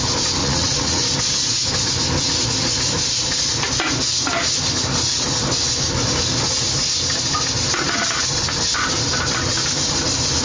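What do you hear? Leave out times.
Steady, loud hiss of steam in a restaurant kitchen, with a few faint clinks.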